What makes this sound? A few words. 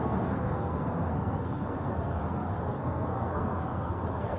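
road traffic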